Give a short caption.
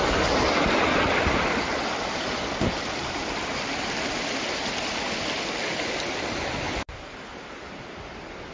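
Shallow creek water rippling and babbling over rocks in a steady wash.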